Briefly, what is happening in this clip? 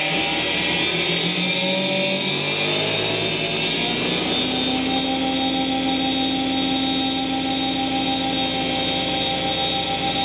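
Charnwood W824P midi lathe's motor and headstock spindle speeding up to full speed.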